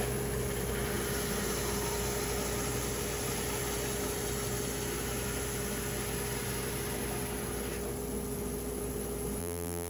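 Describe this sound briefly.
A wood-milling saw running steadily with a constant hum.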